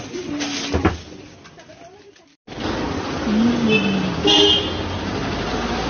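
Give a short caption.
Murmuring voices and shop bustle.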